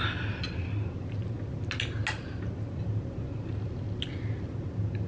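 A metal utensil stirs and scoops soft, cheese-coated food in a glass bowl, scraping against the glass, with a few sharp clinks about two seconds in. A steady low hum runs underneath.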